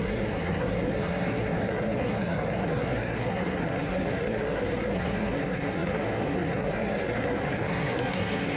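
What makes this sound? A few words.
engine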